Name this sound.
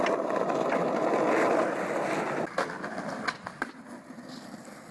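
skateboard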